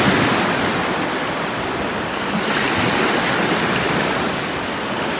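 Small waves washing on a pebble beach: a steady rushing that swells slightly near the start and again around two and a half seconds in.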